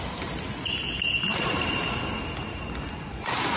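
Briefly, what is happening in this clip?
Badminton rally.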